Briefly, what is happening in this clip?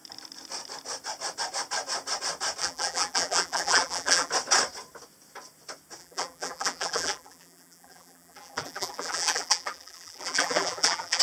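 Hacksaw cutting through old copper propane supply pipe in quick back-and-forth strokes.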